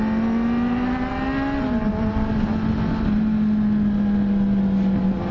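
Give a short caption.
Motorcycle engine while riding, with wind rumble on the microphone.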